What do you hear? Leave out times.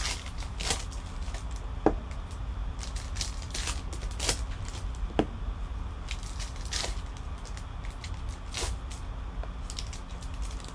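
Trading cards being flipped through and slid off a stack by hand.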